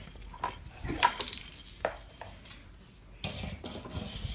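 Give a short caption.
Small toy pieces clicking and clattering as they are handled and set down.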